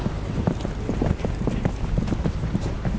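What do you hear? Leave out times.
Wind buffeting the microphone, a steady low rumble, over the faint hoofbeats of a horse cantering on sand.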